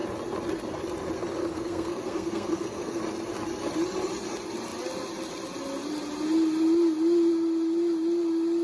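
Countertop blender running, puréeing chiles and liquid into a salsa. About six seconds in its hum turns steadier and louder as the contents go smooth.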